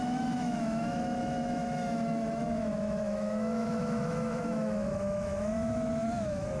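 FPV quadcopter's brushless motors and propellers whining in flight, the pitch drifting slowly up and down with throttle and dipping near the end, over a rushing noise.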